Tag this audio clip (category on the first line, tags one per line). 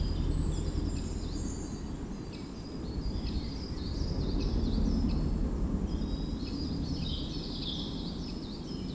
Soundscapes > Nature
Dendrophone
soundscape